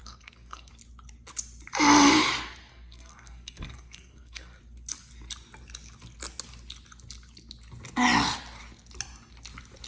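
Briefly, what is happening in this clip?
Close-miked chewing of a mouthful of scrambled eggs, with many small wet mouth clicks throughout.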